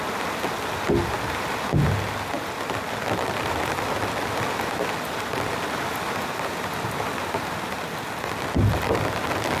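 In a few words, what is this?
rain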